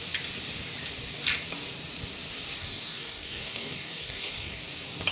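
Vegetables sizzling in ghee in a metal kadhai while a wooden spatula stirs them. A few sharp knocks and scrapes of the spatula against the pan cut through the steady sizzle, the loudest about a second in.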